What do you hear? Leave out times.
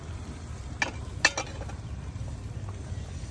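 Steady low rumble of wind on the microphone, with a few sharp clicks scattered through it.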